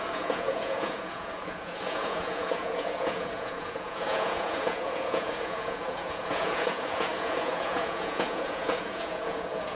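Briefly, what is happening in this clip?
A spinning turntable under a canvas, rotating steadily with a rolling rumble and light clatter that swells and eases in a slow rhythm.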